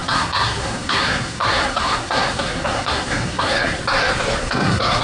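Pen writing on a whiteboard: a quick, irregular run of short, faint scratchy strokes and taps as letters and brackets are drawn.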